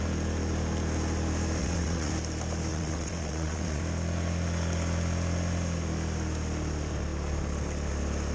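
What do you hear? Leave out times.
Yamaha Kodiak 450 ATV's single-cylinder four-stroke engine running steadily under way through snow. Its pitch falls and rises a few times as the throttle changes.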